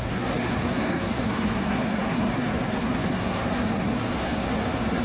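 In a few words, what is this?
combine harvester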